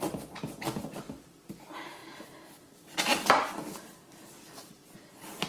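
Serrated kitchen knife sawing through a large marrow's tough skin and dense flesh: quick rasping strokes for about two seconds, then one louder, longer stroke about three seconds in, and fainter scraping after.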